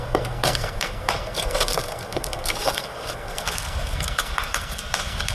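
A thin metal tool picking and scraping rotted wood out of the corner of a wooden column base: irregular sharp clicks and scratches as crumbling pieces break away, in a few bursts with a quieter stretch in the middle.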